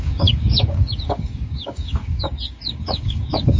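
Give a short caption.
Newly hatched chicks peeping steadily, one short high cheep after another, with a mother hen clucking low now and then.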